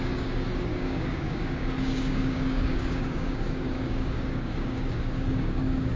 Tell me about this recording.
in the station platform, Station information broadcast, The train passed